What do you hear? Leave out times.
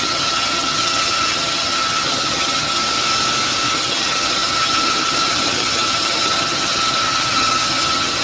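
Biesse Rover 322 CNC machining center running: a steady high whine over a constant noise of machinery.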